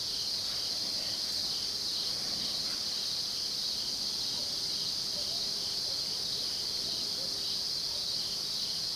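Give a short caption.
Steady insect chorus in late-summer woods: a continuous high-pitched trill with a faint regular pulse. There is one faint click late on.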